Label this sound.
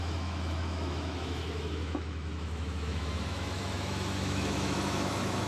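vehicle engine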